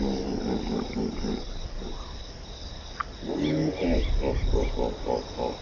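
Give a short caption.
Deep animal growling and grunting.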